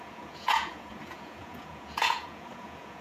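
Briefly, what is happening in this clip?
Kitchen clatter of a metal can and plastic cups being handled: clinks and knocks of metal and plastic.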